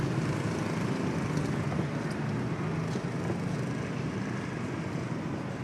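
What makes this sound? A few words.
traffic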